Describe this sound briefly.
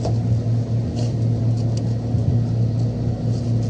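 Steady low hum with a few faint, short scrapes and clicks over it.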